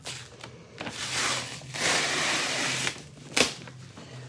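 Packing tape being torn and pulled at on a cardboard box: a short rip about a second in, a longer, louder rip from about two to three seconds, then a single sharp snap a little later.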